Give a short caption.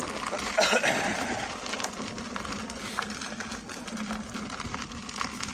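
Electric unicycle riding over a gravel trail: steady crunching hiss of the tyre on gravel under a low hum, with wind buffeting the microphone in gusts.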